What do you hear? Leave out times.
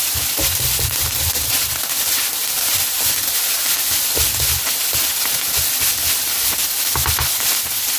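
Egg-coated rice stir-frying in oil in a pan: a steady sizzle, with scattered clicks and scrapes as a slotted spatula tosses the rice against the pan while it fries to golden.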